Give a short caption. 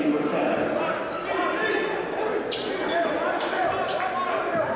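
Basketball bouncing on a hardwood gym court during play, among many short sharp sounds, over a steady babble of players' and spectators' voices echoing in the large hall.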